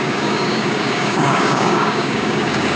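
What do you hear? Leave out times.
Diesel truck engine running steadily.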